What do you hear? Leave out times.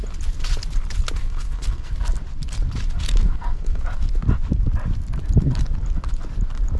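A walking dog heard through a camera strapped to its harness: a steady run of knocks, scuffs and low rumble as the mount jostles with every stride, over the dog's footfalls.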